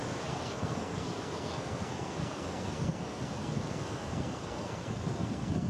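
Sea surf breaking and washing among shoreline rocks, a continuous rush of water.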